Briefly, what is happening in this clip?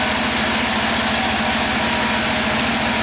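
Sawmill machinery running steadily with a constant engine-like drone.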